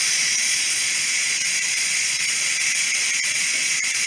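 Electric pressure cooker venting steam through its release valve in a quick release after cooking at high pressure: a steady hiss, strongest in the upper range.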